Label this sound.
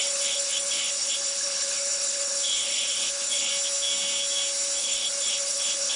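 engraving machine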